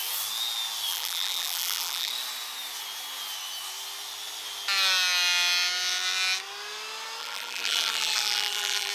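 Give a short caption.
Handheld power sander with a sanding disc whining as it sands wooden deck boards, its pitch wavering as the load changes.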